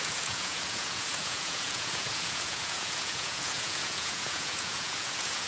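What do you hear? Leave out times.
Steady rain hiss mixed with a burning wood fire, with scattered sharp crackles and pops standing out.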